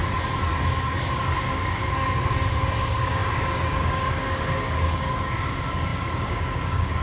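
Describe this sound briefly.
Handheld electric heat gun running steadily, its fan blowing hot air with a constant whine, as it heat-shrinks window-tint film onto a windshield.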